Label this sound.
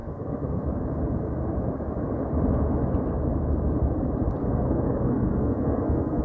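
volcano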